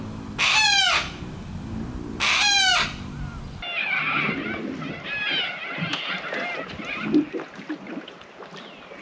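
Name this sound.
cockatoo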